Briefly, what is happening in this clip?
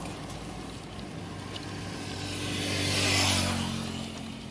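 A motor vehicle passing on the road.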